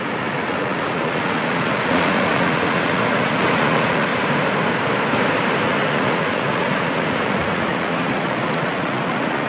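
Water spilling over the long concrete crest of a check dam, a steady rush of white water.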